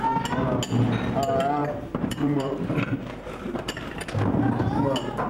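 Several people chatting at once, with the light clink of cups, glasses and cutlery at the tables.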